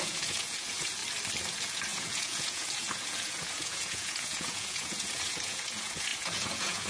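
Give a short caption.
Batter-coated fish pieces sizzling steadily in hot oil in a metal karahi, with a few light scrapes and taps as a slotted spatula turns them over.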